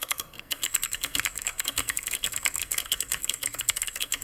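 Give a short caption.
Continuous fast typing on a TMKB T63 mechanical keyboard fitted with TMKB Blue clicky switches: a dense, obnoxiously loud clatter of clicks, not ringy.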